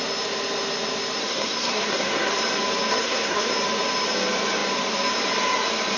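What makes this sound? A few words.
belt grinder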